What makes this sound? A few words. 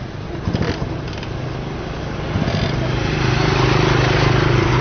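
moped engine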